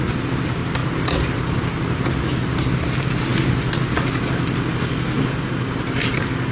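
Small ticks and clicks of a screwdriver and tiny screws being driven into the metal display hinges of a Samsung laptop lid, with two sharper clicks, about a second in and near the end, over a low steady hum.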